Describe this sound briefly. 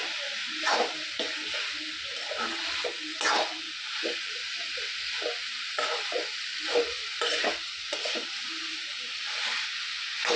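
Freshly added jackfruit pieces sizzling in hot oil and masala in a metal kadhai.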